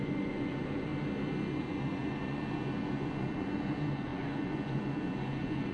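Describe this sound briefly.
Steady low drone of a passenger ship's diesel engines, heard on board.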